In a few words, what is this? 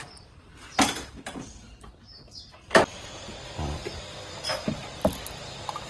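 knocks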